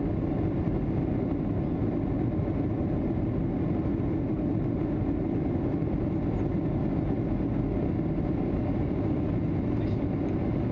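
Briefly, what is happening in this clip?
Steady cabin noise inside a Boeing 757-200 climbing after take-off: engines at climb power and rushing air blend into an even, mostly low-pitched noise that does not change.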